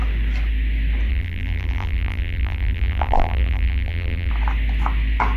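Small screwdriver blade prying at the plastic clips of a car's blend door actuator housing: faint scraping and ticking with a few sharp plastic clicks, the loudest about three seconds in and another about five seconds in.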